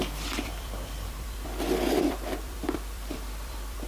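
Bootlace being pulled through the metal eyelets and hooks of leather hiking boots: a few short swishes of lace rubbing through the hardware, the loudest about two seconds in, with a small click near three seconds.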